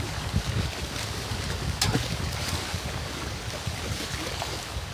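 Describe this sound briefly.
Wind buffeting the phone's microphone over the wash and lapping of shallow sea water.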